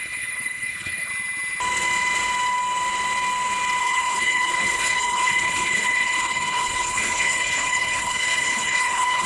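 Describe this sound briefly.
Helicopter noise heard from inside the cabin: a loud, steady engine and rotor din with a high, steady whine.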